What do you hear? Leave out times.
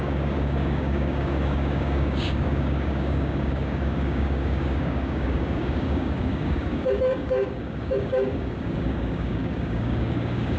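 Suzuki Carry's engine running steadily while driving, heard from inside the cab.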